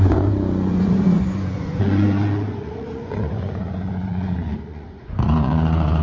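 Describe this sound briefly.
Diesel semi-truck engines running loud as big rigs pull away and drive past one after another, the engine note rising and falling with each pass. The sound cuts abruptly from one truck to the next a few times.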